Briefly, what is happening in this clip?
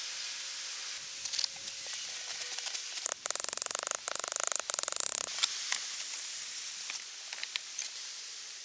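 Hand work with thin hazel branches and sticks, cut together in short segments: twigs rustling and scraping as they are woven.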